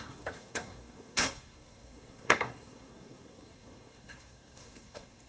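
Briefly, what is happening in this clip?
Metal spatula scraping and tapping in a steel wok on a portable gas burner, in quick irregular clicks.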